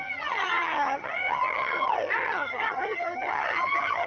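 Several people's excited voices overlapping: high squeals and drawn-out exclamations that slide up and down in pitch, without clear words, as they greet and hug.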